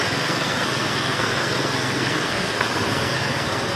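Steady rushing of floodwater flowing over and across a road.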